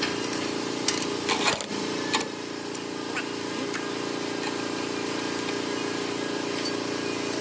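Steel collars and cutter clinking as they are fitted onto a spindle moulder's spindle, with a few sharp metal knocks, the last as a wrench goes onto the spindle nut near the end, over a steady hum.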